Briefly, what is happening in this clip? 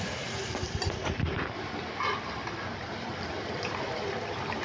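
Onion-and-spice curry base in a pan hissing steadily as it cooks in freshly added tamarind water.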